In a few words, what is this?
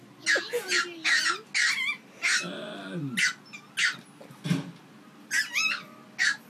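dog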